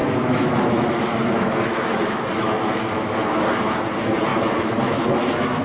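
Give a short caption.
Twin jet engines of an F/A-18 Super Hornet fighter running loud and steady as it manoeuvres. A continuous roar with a slowly wavering, phasing tone.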